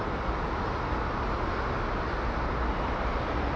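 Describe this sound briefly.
Steady outdoor background noise: an even low rumble and hiss with a faint steady hum, with no distinct events.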